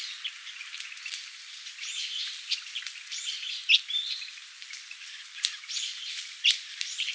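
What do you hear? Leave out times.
Asian rosy finches calling in short bursts of rapid notes.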